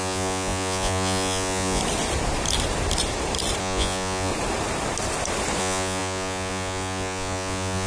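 Steady rushing surf noise on a beach, with a series of light clicks and taps from small shells being handled and set down, from about a second to five and a half seconds in.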